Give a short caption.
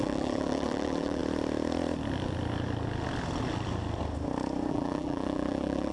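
Sport quad (ATV) engine running under way, its revs rising and falling repeatedly as the throttle is opened and closed.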